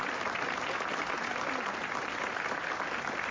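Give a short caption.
Concert hall audience applauding as the last chord of the piece dies away.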